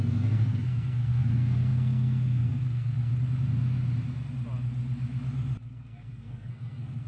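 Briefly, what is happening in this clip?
Nissan Y62 Patrol's V8 engine under heavy load as it tows a bogged caravan through mud, revving up and falling back again and again.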